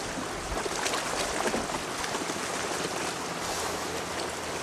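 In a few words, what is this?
wind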